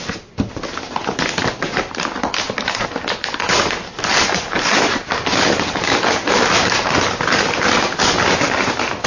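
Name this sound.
paper bag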